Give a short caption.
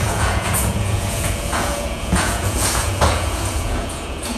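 Schindler HT elevator doors sliding open on arrival at a floor, over a steady low hum.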